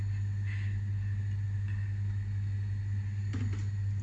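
Steady low hum, with a single sharp click near the end.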